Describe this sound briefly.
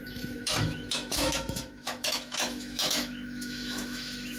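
Metal clicking and rattling from the slide bolt and frame of a steel security gate as it is unbolted and opened.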